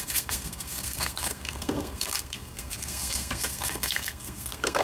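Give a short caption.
Hands handling paper slips and sticker sheets: crinkling, rustling and light tapping in many short, irregular bursts.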